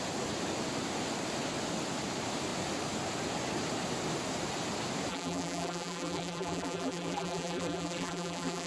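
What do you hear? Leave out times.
Loud, steady roar of white water cascading down over rocks, heard from right beside the falling torrent.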